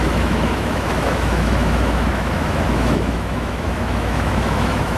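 Offshore racing powerboat running at speed across open water, a steady low engine sound mixed with wind buffeting the microphone.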